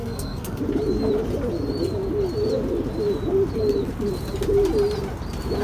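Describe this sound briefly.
Domestic pigeons cooing in a continuous low murmur.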